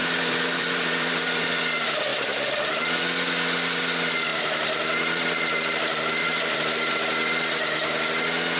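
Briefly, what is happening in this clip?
Ventrac 4520Z tractor driving its KC180 stump grinder, the cutter wheel chewing into a stump. The engine runs steadily under a high whine, and its pitch sags briefly and recovers several times as the cutter takes bites under load.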